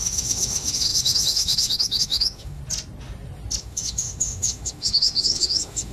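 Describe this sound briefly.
Bird-trapping lure recording of mantenan gunung (minivet) and red-billed rambatan (velvet-fronted nuthatch) calls.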